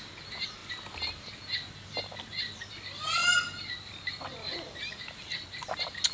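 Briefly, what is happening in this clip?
Outdoor ambience of many short bird chirps over a steady high insect whine.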